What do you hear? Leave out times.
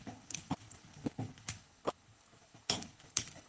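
Plastic K'nex rods and connectors clicking and snapping into place as they are handled, a run of irregular sharp clicks.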